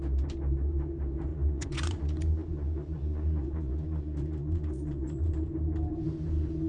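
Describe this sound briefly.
Steady low rumble of a moving railway passenger carriage.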